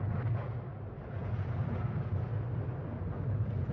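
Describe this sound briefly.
Class 46 diesel locomotive and three coaches ploughing at about 100 mph into a derailed nuclear-fuel flask wagon.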